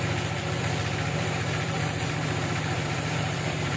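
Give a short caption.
Band sawmill running steadily, its blade cutting through a white teak (Gmelina arborea) log: a constant low machine drone with sawing noise over it.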